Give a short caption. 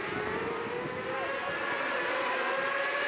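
600cc supersport racing motorcycles running at high revs, several engines together, their pitch rising as they accelerate and dipping at each gear change.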